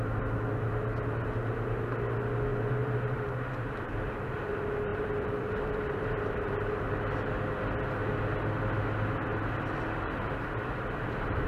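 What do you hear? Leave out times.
Opel Astra 1.4's four-cylinder petrol engine running at speed, heard from inside the cabin over steady tyre and wind noise.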